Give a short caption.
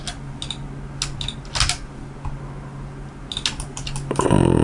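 Computer keyboard keys and mouse buttons clicking in scattered single presses.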